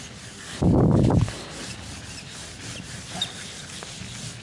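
A whiteboard being wiped clean by hand, the rubbing strokes scraping softly across the board, with one louder swipe about half a second in.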